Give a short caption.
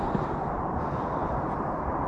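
Steady low outdoor wind noise with a few faint taps of footsteps on bare rock.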